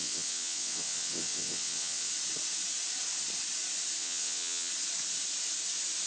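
Steady hiss of steam escaping from a standing narrow-gauge steam tank locomotive, No. 8.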